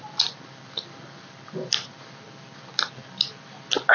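Close-up eating sounds of hand-eating soft rice from steel plates: scattered short, sharp mouth clicks and smacks, then a louder wet squelch of a little under half a second near the end.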